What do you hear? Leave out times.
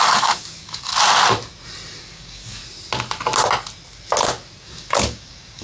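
Purple fluffy slime being squished and poked with fingertips. Two longer squelches come first.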